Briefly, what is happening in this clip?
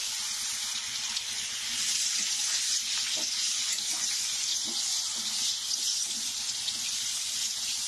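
Pumpkin pieces frying in hot oil in a kadai: a steady sizzling hiss with a few light clicks.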